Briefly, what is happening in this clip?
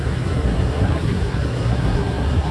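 Dense city traffic of motorbikes and scooters, a steady low engine and road rumble heard from among them while riding.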